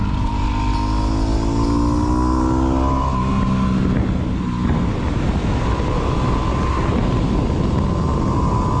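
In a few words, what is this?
motorcycle engine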